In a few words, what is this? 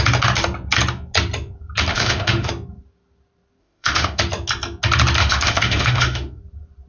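keyboard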